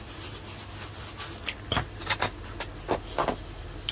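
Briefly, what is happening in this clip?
Paper being rubbed with ink, a soft repeated scuffing as tea dye distress ink is worked into the paper.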